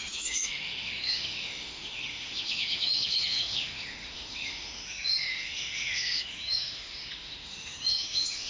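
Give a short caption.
Several songbirds singing together in a dense, overlapping chorus of chirps, short phrases and fast trills.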